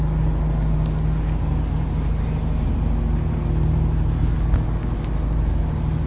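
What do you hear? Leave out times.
Houseboat's engine running steadily underway, a low pitched hum heard from on board.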